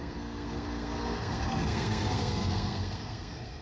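Vintage Vespa VBB scooter with a two-stroke single-cylinder engine, towing a small trailer, driving past: the sound grows louder to a peak about halfway through, then fades as the scooter moves away.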